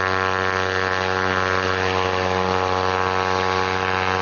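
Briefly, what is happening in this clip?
Cessna 208B Grand Caravan's single PT6A turboprop engine and propeller running.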